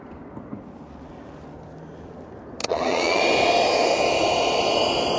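Parkside cordless handheld vacuum cleaner switched on with a click about two and a half seconds in, its motor whine rising briefly and then running steadily as it sucks up iron filings around a freshly cut roof opening.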